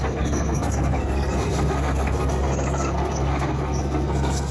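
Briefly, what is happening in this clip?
Komatsu D31P bulldozer's diesel engine running steadily, with repeated metallic clanks and brief squeaks from its steel tracks and blade.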